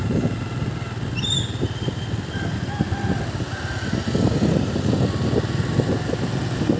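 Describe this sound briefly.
Motorbike engine running steadily while riding along a street.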